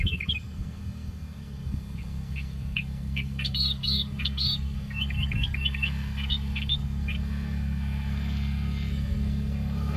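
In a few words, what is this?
light aircraft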